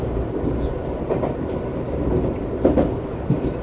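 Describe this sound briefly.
Nankai 30000 series electric multiple unit running at speed, heard from the driver's cab.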